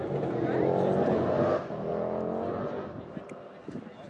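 A car engine running, loud for the first couple of seconds and then fading away.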